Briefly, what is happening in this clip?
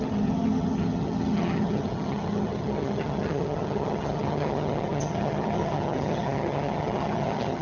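Kawasaki C151 MRT train in motion, heard from inside the passenger car.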